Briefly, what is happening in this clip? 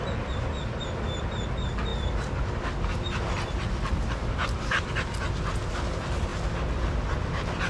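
Dogs panting and moving about, with a few short knocks or scuffs, over a steady low background rumble.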